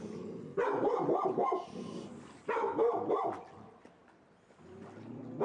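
A dog barking in two bouts, the first about a second in and the second near the middle.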